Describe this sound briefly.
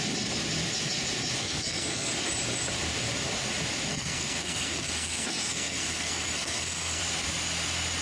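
Small narrow-gauge steam locomotive, Sea Lion, hissing steam as it moves slowly along the line.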